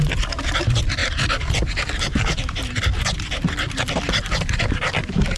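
Corgi panting quickly and steadily as it trots along, with the occasional dull thud of hiking boots stepping on wooden boardwalk planks.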